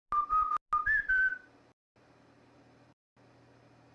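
A person whistling a short run of high notes: a few brief blips, then a longer note that jumps up and dips slightly, with breath noise on the microphone. Afterwards a faint steady hum remains.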